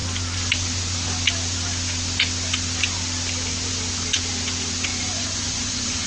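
Floppy Cube's plastic layers clicking as they are flipped during a solve: about seven sharp clicks at uneven intervals, the loudest about two seconds in, over a faint steady low hum.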